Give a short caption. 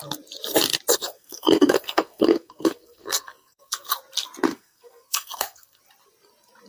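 Close-miked wet chewing and lip-smacking of a mouthful of rice and curry, in irregular bursts of sharp smacks and crunchy clicks.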